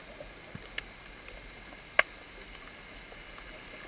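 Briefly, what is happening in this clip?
Underwater sound picked up by an action camera beneath the sea surface: a steady low hiss with scattered sharp clicks.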